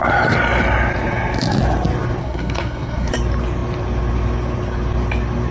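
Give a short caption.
A person chewing a dried Asian forest scorpion, with faint scattered crunches and clicks over a steady low hum.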